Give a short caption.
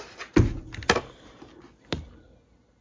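Handling noise from a full-face off-road helmet being turned over and pried at by hand.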